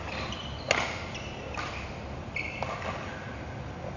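Badminton play: a sharp smack of a racket striking the shuttlecock about a second in, with short squeaks of court shoes on the mat around it.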